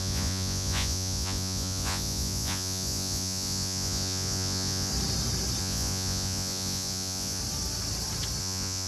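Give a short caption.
A steady, high-pitched chorus of insects shrilling in the grass, over a low rumble.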